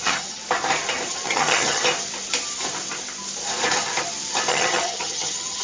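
Chopped shallots and garlic sizzling in oil in a metal frying pan, stirred and scraped around with a wooden spoon in irregular strokes over a steady hiss.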